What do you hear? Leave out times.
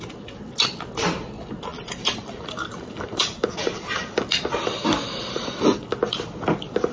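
A person biting into and chewing crisp Marian plums (maprang), with short crunches and clicks scattered irregularly and a few louder ones among them.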